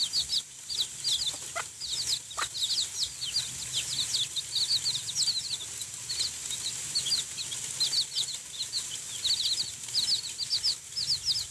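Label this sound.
chicks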